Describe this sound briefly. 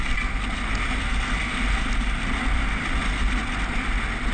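Bike riding downhill over snow and leaves, heard through a GoPro Hero HD's sealed housing: a steady muffled rumble and rattle with wind buffeting, and a few sharper knocks from bumps in the trail.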